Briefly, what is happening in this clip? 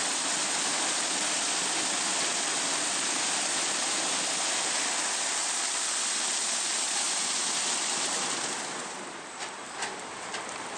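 WashTec Combiwash rollover car wash spraying water as its spinning brushes scrub a car: a loud, steady rush of spray and brush.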